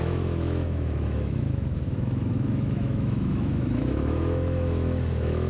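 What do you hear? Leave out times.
2016 Honda Rubicon ATV's single-cylinder engine running close up as it rides through mud, its pitch rising and falling over and over as the throttle is worked.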